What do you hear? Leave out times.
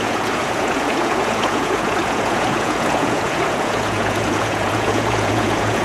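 Creek water running over rocks between rock pools: a steady rushing.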